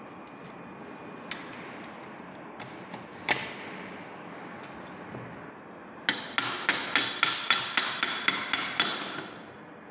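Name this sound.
metal tapping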